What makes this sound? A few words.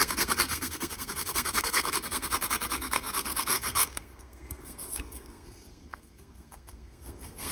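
hand file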